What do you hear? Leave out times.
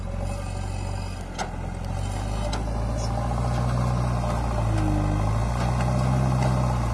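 JCB 3DX backhoe loader's diesel engine working under load, its pitch rising and falling again and again as the front bucket digs into soil and lifts it, with a few brief knocks along the way.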